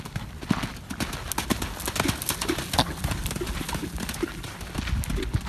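Hoofbeats of a yearling colt cantering loose on sand: a quick, irregular run of dull thuds.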